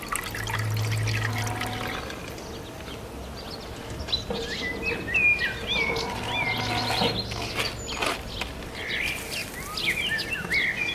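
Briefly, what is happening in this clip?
Birds chirping on and off.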